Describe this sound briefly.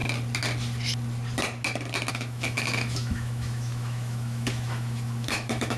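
A hard plastic ring toy knocking and clattering on a wooden floor as a crawling baby bangs and pushes it about, with hands slapping the boards. There are scattered sharp knocks.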